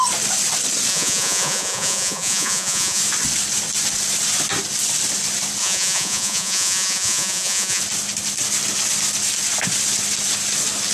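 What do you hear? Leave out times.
Nearly six-week-old retriever puppies playing and scuffling in wood-shavings bedding.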